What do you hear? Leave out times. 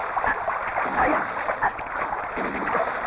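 Water splashing and churning as men struggle in a stream.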